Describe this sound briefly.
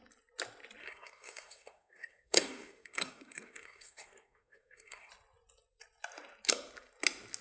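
Glossy slime studded with foam beads being kneaded and stretched by hand.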